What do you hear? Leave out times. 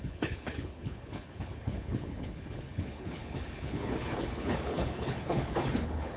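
Passenger train running, its wheels clicking rapidly and unevenly over rail joints over a steady low rumble.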